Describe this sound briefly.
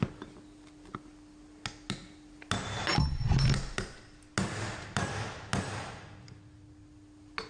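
Ball-peen hammer tapping a steel seal driver to drive a new oil seal into a tractor front wheel hub: a string of sharp metallic taps, irregularly spaced.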